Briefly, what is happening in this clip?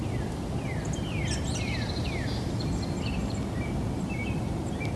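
Outdoor evening ambience: a steady low background rumble, with scattered bird calls throughout, mostly short downward-sliding notes in quick series, plus a few brief trills and high chirps.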